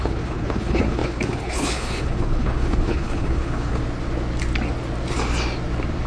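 Person eating a bowl of egg over rice topped with tempura bits: chewing with small mouth clicks, and twice a short airy slurp as a mouthful is drawn in off the chopsticks.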